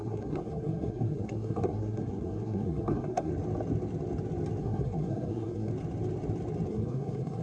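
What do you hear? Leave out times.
Outboard motor idling with a steady low hum.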